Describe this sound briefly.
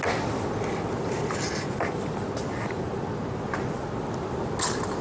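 Three short, sharp knocks of kitchen items being handled and set down on a counter.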